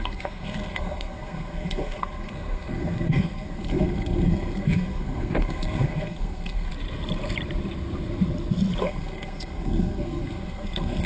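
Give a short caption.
Muffled underwater ambience heard through a camera housing: a low, continuous water rumble with scattered short clicks and knocks.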